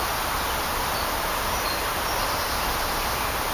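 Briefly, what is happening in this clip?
Steady outdoor background ambience, an even faint hiss with no distinct sound standing out.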